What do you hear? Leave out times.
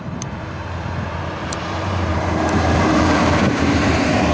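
SA139 diesel railcar passing at track side.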